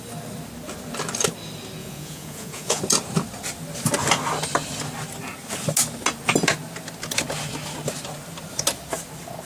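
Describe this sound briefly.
Small metal parts of a portable Singer sewing machine being handled and taken off by hand: irregular clicks, taps and light rattles as the needle plate and its parts are removed, with a faint low hum underneath.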